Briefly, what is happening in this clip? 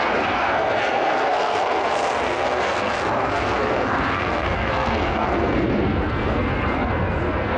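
Two-seat F/A-18 Hornet fighter jet taking off, its twin General Electric F404 turbofans at full power with afterburner: a loud, steady jet roar through the takeoff roll and lift-off.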